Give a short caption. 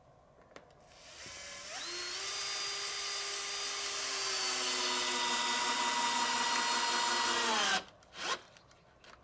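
Cordless drill-driver driving screws into wooden boards.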